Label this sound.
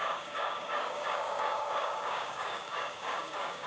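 model train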